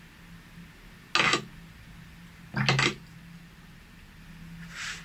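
Short clatters and rustles of a watercolour brush being worked against a paper towel on a plastic palette: two brief ones about a second and a half apart, then a fainter, lighter rustle near the end.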